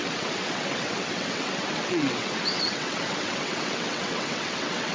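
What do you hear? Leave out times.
Steady outdoor background hiss.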